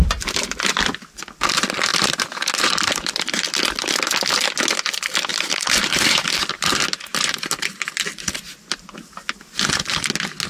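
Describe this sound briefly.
Plastic packaging crinkling and tearing as a packet is opened, in two stretches of dense rustling. Scattered clicks and knocks follow as sausages are laid on the bread and the metal hot sandwich maker is shut.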